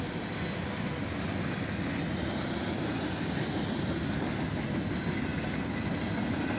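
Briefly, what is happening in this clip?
Norfolk Southern freight train's cars rolling steadily past at the grade crossing: a loud, continuous rumble of steel wheels on the rails with clickety-clack over the rail joints.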